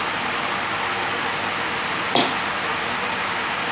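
One sharp click from the telescoping pole of a selfie-stick tripod as its sections are twisted and pulled by hand, over a steady background hiss.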